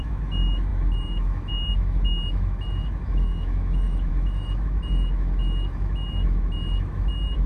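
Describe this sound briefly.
Chevrolet school bus's 8.2 L Detroit Diesel V8 running at a steady idle just after a cold start.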